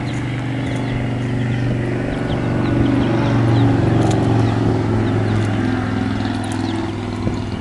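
A motor vehicle's engine drone passing by: a steady low hum that grows louder to a peak about halfway through, then fades. Faint high peeps of chicks are heard over it.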